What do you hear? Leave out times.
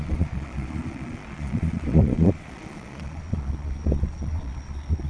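Wind buffeting a camera microphone moving along a bike trail: a loud, gusty low rumble that surges and dips.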